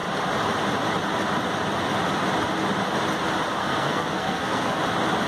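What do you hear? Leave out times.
A 1000 W electric shock fishing machine, a transformer-based high-voltage unit, running during its firing test: a loud, steady rushing noise.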